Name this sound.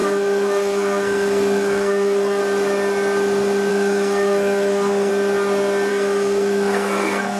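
CNC mill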